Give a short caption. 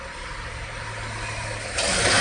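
Street traffic.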